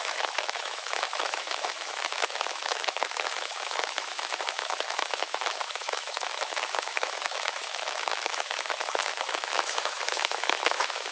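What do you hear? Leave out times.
Steady rain falling on a moss garden and its plants: an even hiss of rainfall with many separate drop ticks.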